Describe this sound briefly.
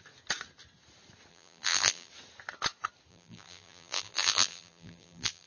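AK-pattern rifle's magazine being rocked out of and into the magazine well: a series of sharp metallic clicks and clacks.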